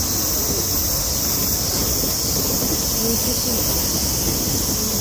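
Steady, high-pitched buzzing of a summer insect chorus, with a low rumble underneath and faint distant voices now and then.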